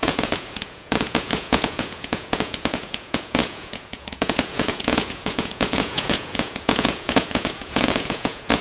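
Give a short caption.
Aerial fireworks going off in a rapid, continuous string of bangs and cracks as they fire and burst, with a few short lulls.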